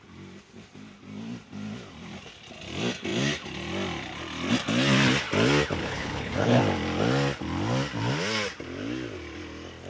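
Enduro dirt bike engine revving up and down again and again in short throttle bursts as it climbs a rocky trail. It gets louder from about three seconds in, is loudest in the second half, and eases off near the end.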